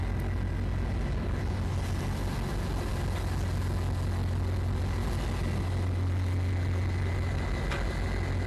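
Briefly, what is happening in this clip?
A warship's machinery running as a steady low drone.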